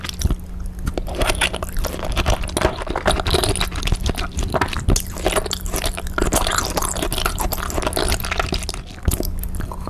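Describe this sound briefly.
Close-miked chewing of raw salmon sashimi and rice: continuous wet mouth clicks and squelches, loud throughout.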